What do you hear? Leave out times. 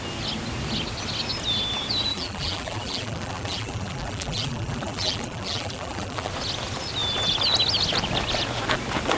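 Songbirds chirping and trilling in short repeated calls over a steady outdoor background, with the soft, muffled footfalls of a horse moving on arena dirt.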